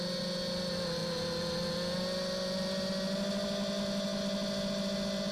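Brushless motors and propellers of a 250-size quadcopter whining steadily, picked up close by the onboard camera. The pitch rises slightly about two to three seconds in.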